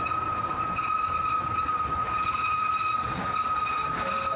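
Kurobe Gorge Railway narrow-gauge trolley train running, heard from inside its open-sided carriage: a steady rumble of wheels on rail with a steady high-pitched squeal of the wheels over it.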